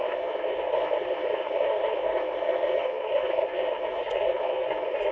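Steady hiss from an amateur radio transceiver's speaker with its squelch open: the receiver is picking up noise with no station coming through between calls.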